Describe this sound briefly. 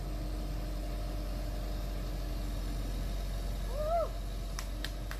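Backhoe's diesel engine running steadily under load as it lifts a stuck Jeep.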